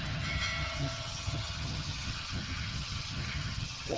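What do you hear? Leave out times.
Oxy-fuel cutting torch burning with its flame against a steel truck-frame plate: a steady rushing noise.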